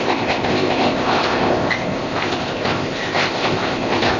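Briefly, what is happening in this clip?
Freight cars rolling past at close range: a steady rumble and clatter of steel wheels on rail, with repeated clicking as the wheels cross rail joints.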